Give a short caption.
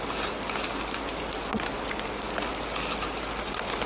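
A small snow shovel digging and scraping in deep snow, with irregular crunches, some strokes much louder than others, to free a bicycle stuck in it.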